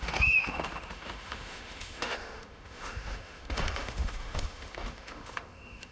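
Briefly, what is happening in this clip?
Downhill mountain bike rolling over a rocky dirt track.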